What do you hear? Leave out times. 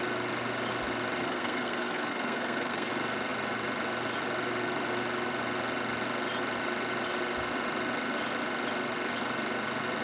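Film projector running: a steady whirring clatter of the mechanism, with a constant hum underneath.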